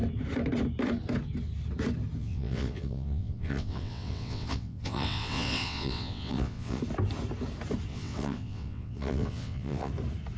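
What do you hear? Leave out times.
Knocks and clicks of plastic parts as a portable camping sink's water tank is handled, over a steady low electric hum. Later, a wet cloth or towel is rubbed over the plastic tank.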